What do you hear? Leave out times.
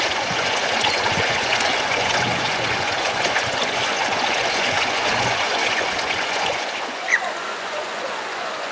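A mountain stream running with a steady, even rush of water.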